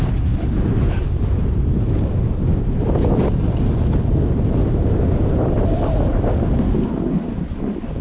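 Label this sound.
wind noise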